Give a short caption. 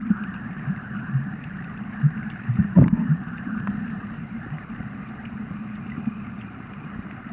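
Muffled underwater sound picked up by a submerged camera: a steady watery rush broken by irregular soft knocks and thumps from water movement and handling of the camera.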